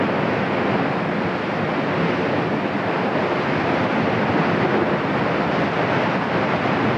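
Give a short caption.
Cumbre Vieja volcano erupting, its vent sending up a dark ash column with a continuous, even roar that does not rise or fall.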